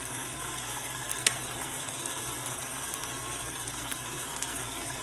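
Chicken fajita strips and bell peppers sizzling steadily in a frying pan on the stove, with one sharp click about one and a half seconds in.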